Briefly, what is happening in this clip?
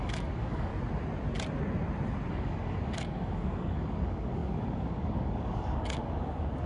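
Steady outdoor rumble of road traffic and airport noise that swells and fades slowly.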